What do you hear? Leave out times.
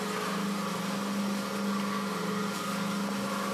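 Electric potter's wheel motor running with a steady low hum that pulses evenly, with a few light ticks over it.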